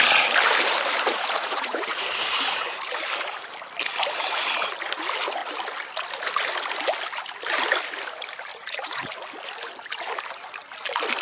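Lake water splashing and sloshing against a camera held at the surface while a person swims, loudest at the start as the feet kick.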